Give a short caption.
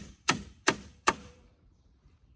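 Hammer driving a nail into a wooden pole frame.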